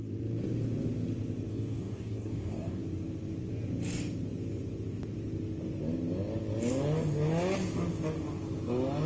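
Drift car's engine idling, then revved in repeated short blips from about five and a half seconds in, the pitch rising and dropping with each one.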